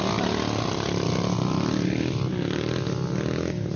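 Dirt bike engine revving hard as the bike pulls away, the note surging and breaking off several times.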